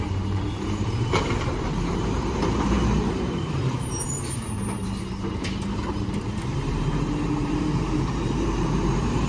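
Natural-gas Mack LE garbage truck running close by, its engine note rising and falling as it creeps forward and stops. A few short sharp hisses or clicks, typical of air brakes, are heard in between.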